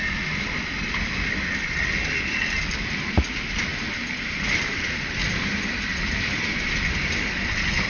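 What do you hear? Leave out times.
Water-balanced cliff railway car rolling down its steep track: a steady running rumble and rattle of the wheels on the rails with a high-pitched hum, broken by a few sharp clicks.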